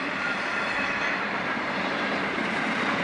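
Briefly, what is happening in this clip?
Empty intermodal well cars of a freight train rolling past.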